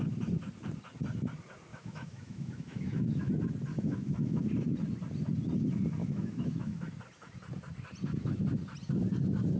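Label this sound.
dog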